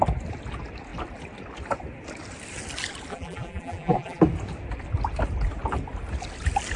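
Canoe being paddled: a wooden single-blade paddle dipping and pulling through lake water, with small splashes, drips and occasional light knocks.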